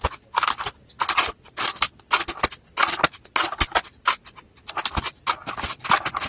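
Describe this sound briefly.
Mechanical keyboard clicking: plastic keycaps and switches on a Redgear Shadow Blade clacking in many quick, irregular strokes.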